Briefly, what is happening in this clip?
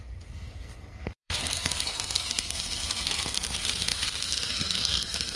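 Stick welding arc on steel pipe, crackling and sizzling steadily as the electrode burns.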